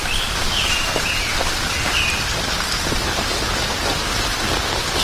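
Rustling and light handling noises of camping gear being packed up, loudest at the start. A bird repeats a short chirp about twice a second through the first half.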